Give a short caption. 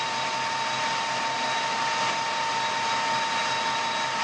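Colchester lathe running under power while a ball-turning cutter cuts a copper bar.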